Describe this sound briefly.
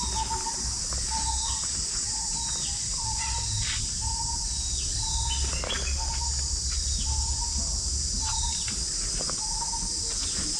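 Tropical forest ambience: a steady high drone of insects with birds calling over it in short, falling chirps.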